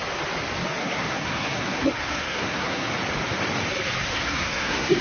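Typhoon wind and heavy rain: a steady rushing noise that does not let up, with a brief thump about two seconds in.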